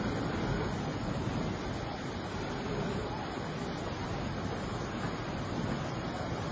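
Steady rushing of a fast, swollen floodwater river churning past a bridge, with wind noise on the microphone.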